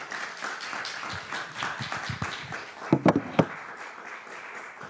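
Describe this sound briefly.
A small audience applauding.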